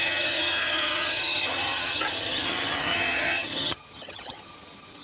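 Table saw running as a hardwood board is ripped into a strip: a steady motor whine with the hiss of the blade cutting. About four seconds in the saw sound cuts off abruptly, leaving a fainter, uneven mechanical scraping.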